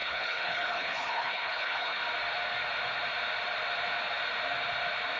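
Steady static hiss from a CB radio's speaker while no station is transmitting on the channel, as the operator waits for an answer to his call.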